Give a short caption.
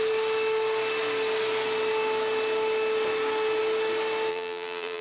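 Bissell Cleanview Helix bagless upright vacuum running on carpet.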